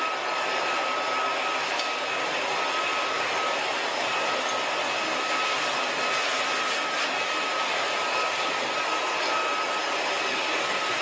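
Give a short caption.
Battery-powered toy train motors running steadily, a high electric whine over a rattly hiss, with a few faint clicks.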